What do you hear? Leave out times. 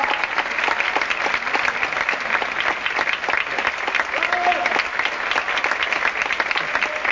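Theatre audience applauding steadily for a ballet, with a few voices calling out over the clapping.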